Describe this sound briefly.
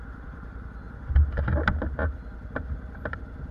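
Honda NC750X's parallel-twin engine idling steadily.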